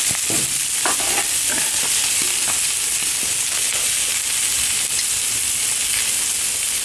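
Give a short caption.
Beef steak sizzling steadily in a small pan over a wood fire, with occasional crackles.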